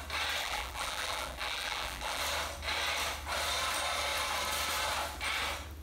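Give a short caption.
Motorized concealed-motion cat toy running, its wand sweeping under the nylon cover with a rasping, rustling sound.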